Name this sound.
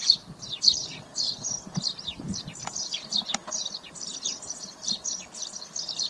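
birds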